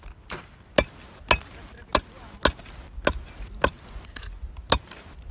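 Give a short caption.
A hand digging tool chopping into hard, dry, cracked soil.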